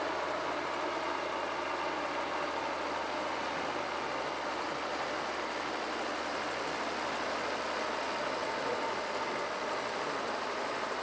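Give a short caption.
Diesel engines of a Shantui SD16L crawler bulldozer and nearby excavators running steadily while working.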